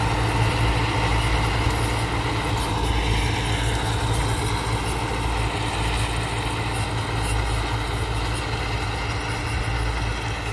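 Tractor engine running steadily under load, driving a PTO-powered rotary super seeder through tilled soil, with a steady drone that eases slightly near the end as the rig moves away.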